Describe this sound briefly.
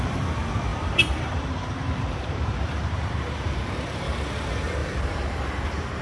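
Steady rumble of street traffic.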